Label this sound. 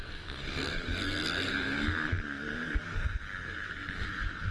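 dirt bike engine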